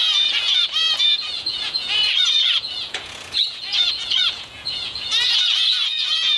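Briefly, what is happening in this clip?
A mixed flock of small aviary birds chirping and chattering nonstop, many short overlapping calls at once.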